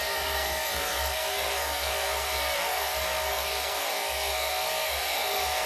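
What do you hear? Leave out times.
Electric dog grooming clippers running steadily, their blade freshly oiled.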